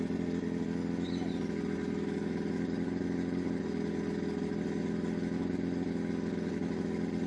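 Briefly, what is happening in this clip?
50 hp Mercury two-stroke outboard motor running steadily on its trailer, out of the water.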